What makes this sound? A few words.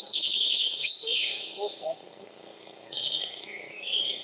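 bird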